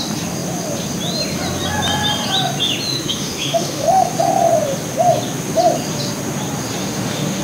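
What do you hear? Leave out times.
Birds calling.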